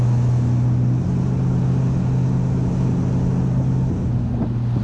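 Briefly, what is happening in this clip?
A boat engine running steadily with a low drone.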